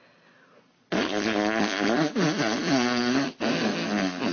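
A baby blowing a loud raspberry, buzzing its lips while voicing, with a wavering pitch. It starts about a second in, breaks off briefly, and goes on again.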